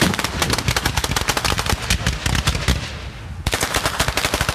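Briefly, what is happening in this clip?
A Sanseverese-style fireworks battery (batteria): ground-laid chains of firecrackers going off in a dense, continuous rattle of loud bangs like machine-gun fire.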